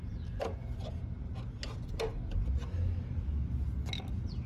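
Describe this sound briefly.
Sharp metal clicks and clinks from the rear brake torque arm of a 1968 Honda CT90 being worked off its stud on the brake panel by hand. They come one at a time.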